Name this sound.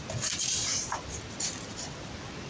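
paper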